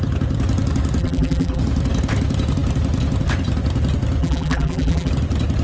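Harley-Davidson V-twin engine idling in a steady low pulse, with other motorcycles idling around it. A faint click comes about every second and a bit.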